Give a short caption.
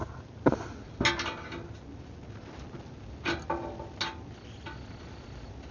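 Irregular clinks and knocks of metal framing parts and bolts being handled, about six in all, a few with a short metallic ring.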